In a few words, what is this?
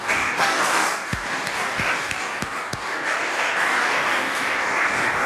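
audience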